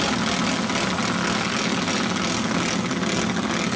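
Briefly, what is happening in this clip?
A pack of dirt-oval racing karts with single-cylinder four-stroke clone engines running at racing speed, a loud and continuous engine noise.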